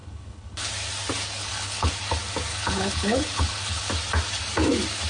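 Minced beef sizzling in a frying pan while a wooden spatula stirs it, scraping and tapping against the pan in short repeated strokes. The sizzle comes in suddenly under a second in.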